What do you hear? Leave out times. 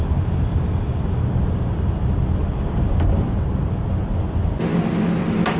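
Steady low rumble of commercial kitchen background noise.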